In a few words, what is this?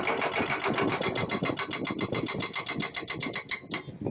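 machine hammering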